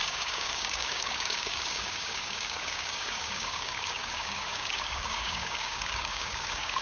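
Water of a pumped, pondless garden stream running steadily over small ragstone falls and through shallow rock pools, trickling and splashing.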